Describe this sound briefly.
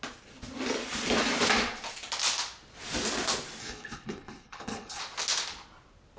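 Plastic packing straps being cut and pulled off a cardboard box.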